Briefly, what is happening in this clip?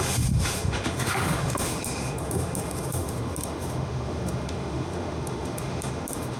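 Handling noise from a diving watch and its strap: light clicks and rubbing as the strap is held to the case and the watch is set into its box.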